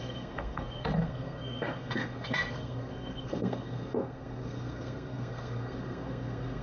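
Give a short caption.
Almond milk being strained by hand: liquid trickles and drips from a squeezed cloth bag into a glass measuring cup.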